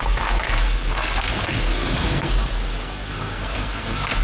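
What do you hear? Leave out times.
Stones clicking and knocking together, with water sloshing, as rocks are shifted by hand in shallow water.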